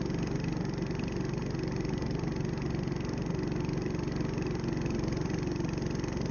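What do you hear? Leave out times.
Mini bike's small engine running steadily under load as the bike climbs a hill.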